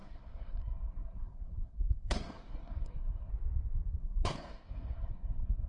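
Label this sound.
revolver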